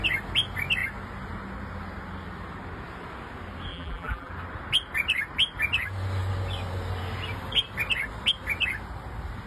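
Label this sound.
bulbul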